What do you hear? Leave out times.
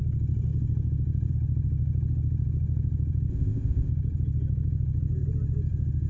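Yamaha MT-07's 689 cc parallel-twin engine idling steadily at a standstill.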